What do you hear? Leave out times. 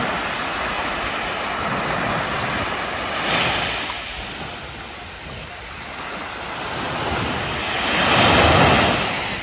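Sea waves washing onto the beach, a rushing sound that swells and fades as each wave comes in.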